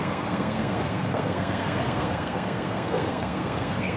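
Steady outdoor background noise, a low rumble and hiss like distant road traffic, with a faint steady hum. Two faint short high chirps, one near the start and one near the end.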